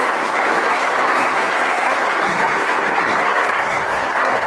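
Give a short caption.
An audience applauding, a steady dense patter of many hands clapping.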